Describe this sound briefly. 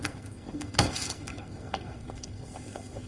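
Steel serving spoon stirring and scooping pieces of chicken from a stainless steel bowl of thick korma gravy, with a few metallic clinks of spoon against bowl.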